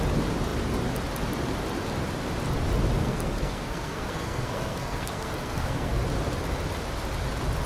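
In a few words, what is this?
thunderstorm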